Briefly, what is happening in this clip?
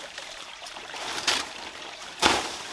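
Water pouring from a bamboo pipe and trickling into a pool, over a steady background of running water.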